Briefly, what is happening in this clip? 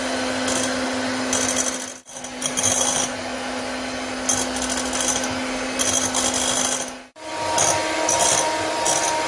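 Electric hand mixer running steadily, its beaters whipping vanilla mousse powder into cold milk until it foams up and thickens. Irregular clicks come from the beaters against the glass bowl.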